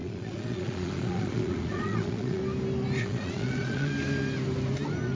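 Jet ski engine running steadily at low speed, its drone holding one even pitch for about five seconds before easing off near the end. Faint voices are heard over it.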